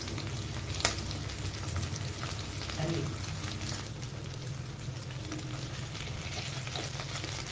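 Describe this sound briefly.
Masala-coated sardines shallow-frying in hot oil in a nonstick pan.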